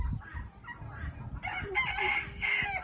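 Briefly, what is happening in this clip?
A rooster crowing.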